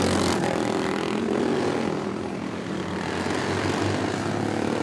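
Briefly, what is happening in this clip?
Several racing lawn mowers' small engines running at full throttle, their pitch rising and falling through the corners.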